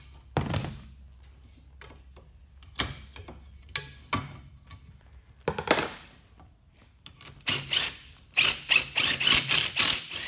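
A few separate clunks of tools and the steel blade being handled, then a Ryobi cordless impact gun hammering in repeated bursts for the last few seconds on a seized mower blade bolt that is working loose.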